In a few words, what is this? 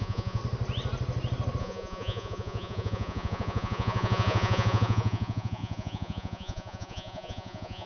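motorcycle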